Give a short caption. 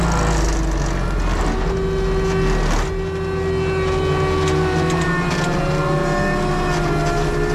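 Skid steer engine and hydraulic forestry mulcher running hard. The engine pitch sags and recovers several times as the drum bogs into wood, with sharp cracks and crunches of brush and trees being ground.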